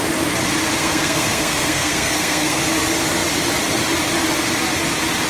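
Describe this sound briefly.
Confetti cannon blasting a continuous stream of confetti into the air: a steady, loud rush of air with a low hum beneath it.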